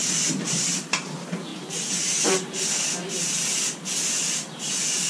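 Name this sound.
spray can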